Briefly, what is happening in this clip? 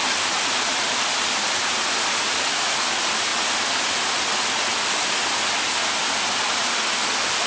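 Steady rushing of flowing water.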